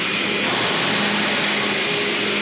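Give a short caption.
Milking parlour machinery running: a loud, steady mechanical hum with a low drone throughout.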